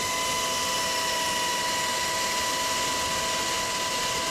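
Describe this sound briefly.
UH-60 Black Hawk helicopter heard from inside the cabin in flight: steady rotor and turbine noise under a constant high-pitched whine.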